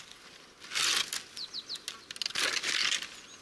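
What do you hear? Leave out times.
Dry, leafless brush branches rustling, scraping and snapping as they are handled and pulled.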